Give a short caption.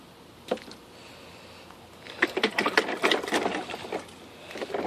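Small hands splashing in the shallow water of a plastic toy water table, with plastic pieces knocking. A few single knocks come first.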